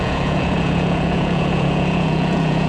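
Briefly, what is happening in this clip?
A vehicle engine running at a steady speed with a low, even hum.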